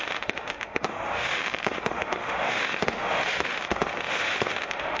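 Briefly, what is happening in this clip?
Le Tigre 'Ciel Etoile' consumer firework going off.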